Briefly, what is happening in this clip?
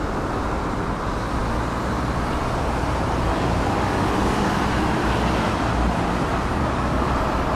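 Road traffic noise, a steady hum of passing vehicles that grows gradually louder.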